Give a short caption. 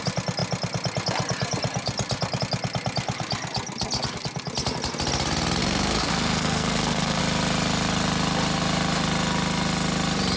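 Small petrol engine on a hydraulic power pack, idling with a rapid even pulsing.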